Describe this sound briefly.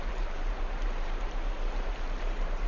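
Waterfall and shallow river rapids rushing over rocks, a steady even roar of water. Underneath runs a loud, deep, steady hum, the 7.83 Hz tone added to the track.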